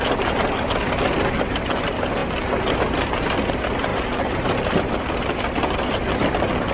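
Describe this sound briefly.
Kleemann mobile hammer-mill crusher running steadily under load: a constant diesel engine drone with a dense rattle of rocks and soil pouring through the feeder into the crusher.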